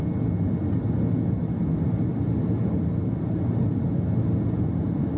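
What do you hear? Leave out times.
Boeing 767-300ER in its climb, heard inside the cabin: a steady low rumble of jet engines and rushing air, with a faint high whine over it.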